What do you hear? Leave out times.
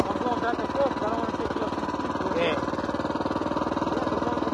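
A mini bike's Predator Ghost 212cc single-cylinder four-stroke engine running steadily while riding, at a fairly even pitch and level.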